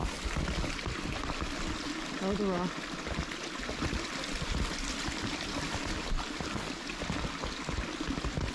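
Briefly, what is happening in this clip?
Footsteps crunching through fresh powder snow, an irregular run of short crackling crunches.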